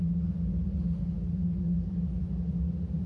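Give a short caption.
A steady, loud low drone with a deep rumble beneath it, unchanging throughout.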